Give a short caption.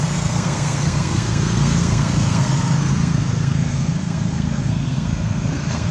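A motor vehicle's engine running steadily, with road traffic noise.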